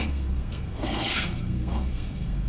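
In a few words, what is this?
spatula scraping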